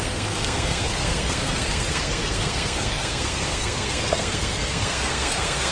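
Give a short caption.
Steady, even rain falling, a constant hiss of drops on surfaces.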